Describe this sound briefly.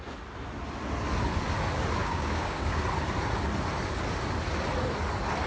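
East Midlands Railway Intercity passenger train passing at speed.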